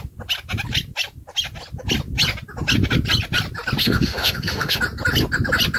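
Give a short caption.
Partridge calling in long runs of rapid, repeated clucking notes, broken by short pauses, over a low rumble of wind on the microphone.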